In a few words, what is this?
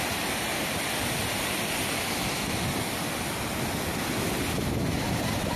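floodwater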